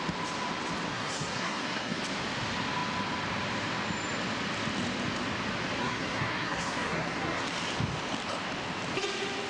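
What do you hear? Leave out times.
Inline skate wheels rolling on a concrete car-park floor.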